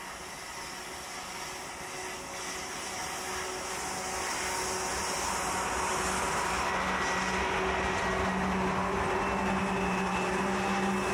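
Diesel freight locomotives working upgrade, their engine drone with a steady low hum growing steadily louder as the train approaches.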